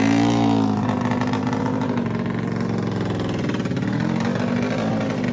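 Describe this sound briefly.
Four-stroke drag-racing motorcycle engine running loud.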